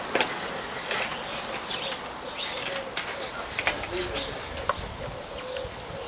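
Soft, short wavering cooing calls with a few higher chirps, over scattered small clicks.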